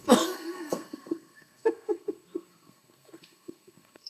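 A person laughing in a string of short bursts, mixed with a dog's noises during rough play, fading to faint clicks in the second half.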